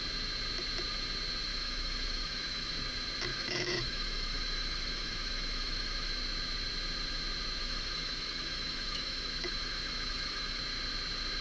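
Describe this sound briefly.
Hitachi Ultrastar DK32EJ-36NC 36GB hard drive spinning with a steady high-pitched whine, with scattered seek clicks as Windows 2000 shuts down.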